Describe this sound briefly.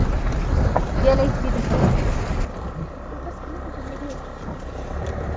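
Low rumble of wind on the microphone mixed with a vehicle moving along the road.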